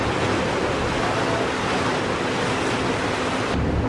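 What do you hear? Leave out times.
Steady rush of wind and river water heard from the deck of a moving cruise ship.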